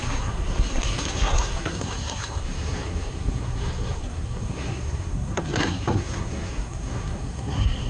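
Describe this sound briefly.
Wind rumbling on the microphone and water around a small plastic fishing boat, with a few sharp knocks and clicks of gear against the hull.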